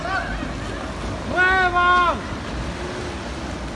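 A person shouts one long, drawn-out yell, the kind of warning cry heard on either side ("¡Muevan los carros!"), over a steady rushing noise that runs throughout.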